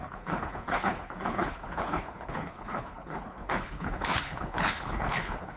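Flamenco-style footwork: dancers' shoes stamping and tapping on a wooden stage in quick, irregular strikes, several a second, growing sharper and denser in the second half.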